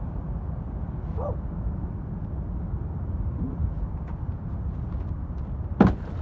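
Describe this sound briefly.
A steady low rumble with a few sharp knocks.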